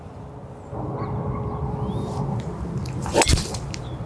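A golf driver striking a ball off the tee: one sharp crack about three and a half seconds in, over a low steady background rumble.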